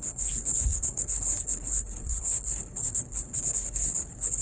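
Steady, unbroken high-pitched whine over a faint low hum, with a few faint clicks.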